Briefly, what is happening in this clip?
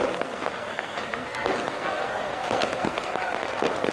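Fireworks going off: sharp bangs over a crowd's chatter. After an abrupt drop in the background, the bangs come one by one.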